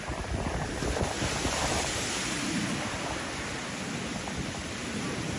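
Surf breaking and washing up a sandy beach, its hiss swelling about one and a half seconds in, with wind buffeting the microphone.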